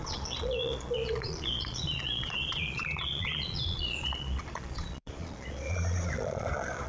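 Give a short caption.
Woodland birdsong.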